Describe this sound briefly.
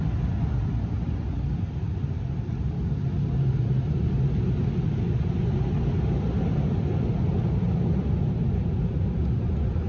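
Automatic car wash machinery running, heard from inside the car's cabin.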